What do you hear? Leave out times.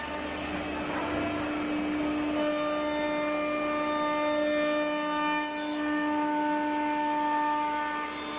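CNC wood router's spindle running with a steady high whine as it cuts a wood panel, the pitch holding almost constant. Short hisses come through several times.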